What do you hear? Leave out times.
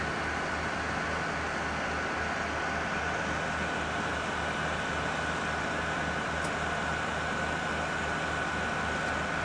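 Fire apparatus engines running steadily: a low, even throb with a steady high-pitched whine over it.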